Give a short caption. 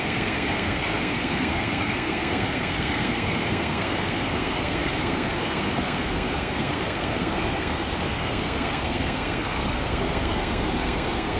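River rapids in high spring flow, white water pouring over rocks in a steady, even rush.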